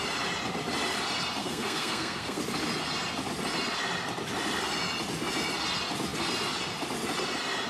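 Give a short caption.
Freight container trains passing at speed over a level crossing, wheels clattering over the rail joints in a fast, even rhythm.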